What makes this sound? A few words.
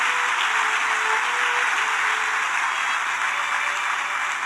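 applause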